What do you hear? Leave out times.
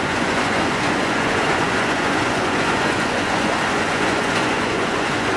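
Heavy rain falling steadily, a dense even hiss of drops on hard surfaces.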